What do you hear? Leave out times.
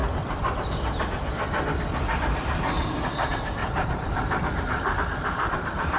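Steam locomotive working up the line, its exhaust beats coming at a steady rhythm.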